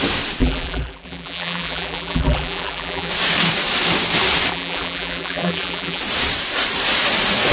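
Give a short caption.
Clear plastic bag crackling and rustling as it is pulled off a model airplane's fuselage.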